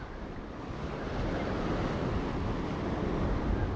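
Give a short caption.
Small surf waves breaking and washing up a sandy beach, with wind on the microphone.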